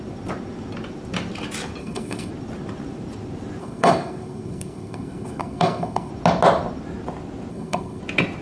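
A few sharp clicks and knocks, about five spread over the latter half, with light rustling earlier: hands handling the cables and plastic junction boxes on the back of a folding solar panel.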